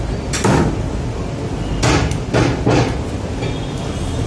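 Butcher's knife chopping through chicken leg pieces onto a wooden tree-trunk chopping block: a sharp chop about a second in, then three more in quick succession between two and three seconds in, over steady background noise.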